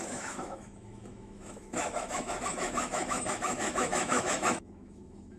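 Hacksaw cutting through 4-inch PVC pipe: a short burst of strokes, a brief lull, then a louder run of quick, even back-and-forth strokes that stops abruptly about four and a half seconds in.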